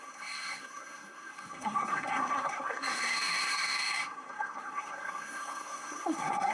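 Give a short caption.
Scuba diver breathing through a regulator underwater.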